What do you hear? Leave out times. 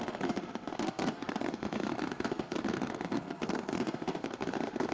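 Fireworks finale: a rapid, near-continuous barrage of aerial shell bursts and crackle, the bangs running together into one long rumble for much of the time.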